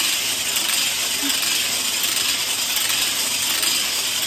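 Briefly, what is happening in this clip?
Weighted smart hula hoop spinning around the waist: its segmented ring and the weighted ball on its cord make a steady, fast, dense rattling clatter of small clicks.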